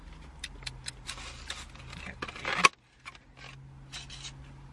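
Paper and takeout food packaging being handled: a run of short crinkles and rustles, building to a louder crackle nearly three seconds in that cuts off suddenly.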